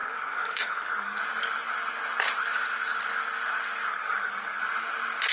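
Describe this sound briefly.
Small metal blowtorch parts clinking as they are lifted out of a tub of soaking liquid and set down on a wooden bench: about a dozen short, sharp clicks at irregular intervals, over a faint steady hum.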